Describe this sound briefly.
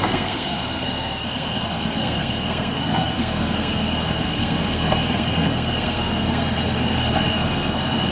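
Self-loading concrete mixer truck's Yunnei YN4102 four-cylinder diesel engine running steadily as the machine drives and manoeuvres.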